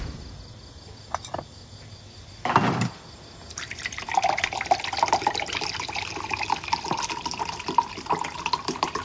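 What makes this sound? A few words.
liquid pouring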